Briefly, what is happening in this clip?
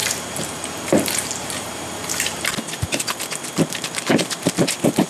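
Potato masher pressing into boiled banana peels.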